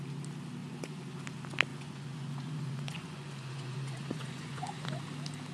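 A small child's bare feet splashing through a shallow rain puddle on grass, with scattered small clicks and one sharp click about one and a half seconds in, over a steady low hum.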